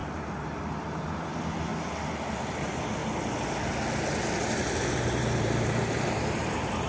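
Distant 2TE25KM two-section diesel freight locomotive approaching: a steady low engine drone that grows slowly louder.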